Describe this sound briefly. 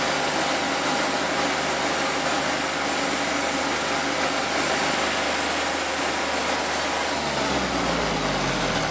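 Portable sawmill engine running steadily under load, with a steady whine over the noise.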